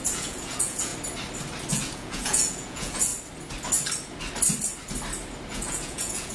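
A dog whimpering a few short times, amid the clicks of a fork on a plate and mouth sounds of eating.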